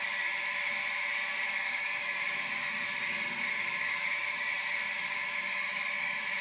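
Sound decoder of an HO-scale model electric locomotive playing a steady standing hum: an even hiss with several held tones, as of blowers running on a locomotive at rest.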